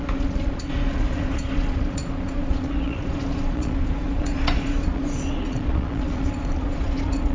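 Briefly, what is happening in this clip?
Eating rice and curry by hand from a steel plate: wet squishing as the fingers mix the rice, chewing, and scattered small clicks and clinks of fingers and bangles against the plate, over a steady low hum.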